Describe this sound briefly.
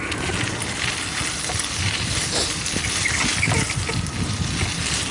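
Bicycle in motion: a steady rumble of tyres and wind on the microphone, with scattered clicks and rattles.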